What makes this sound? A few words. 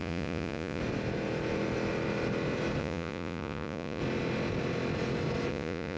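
motorcycle engine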